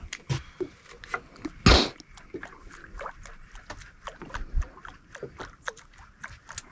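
Irregular clicks and knocks of fishing tackle being worked while jigging from a small boat. There is one loud rushing burst about one and a half seconds in.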